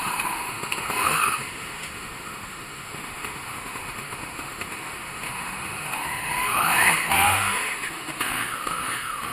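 Trials motorcycle engine revved in short blips. The strongest rise and fall in revs comes about seven seconds in, followed by a few quick throttle blips.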